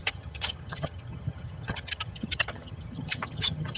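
Dry branches, twigs and leaves crackling and snapping as they are pulled and dragged out of overgrown plants: irregular sharp clicks, several a second.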